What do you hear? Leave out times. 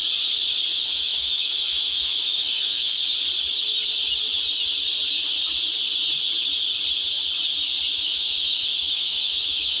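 Thousands of day-old chicks peeping together in their delivery crates: a dense, steady, high-pitched chorus of cheeps.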